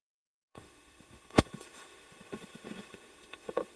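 Handling noise from a hand adjusting the camera at close range. After a brief silence come scattered rustles and light knocks, with one sharp tap about one and a half seconds in.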